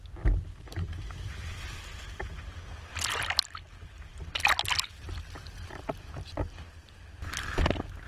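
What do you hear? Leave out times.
Wind buffeting the microphone as a 81-litre wave board with a 4.2 m² sail planes fast over choppy sea, a steady low rumble throughout.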